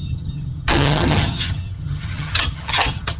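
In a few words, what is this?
rifle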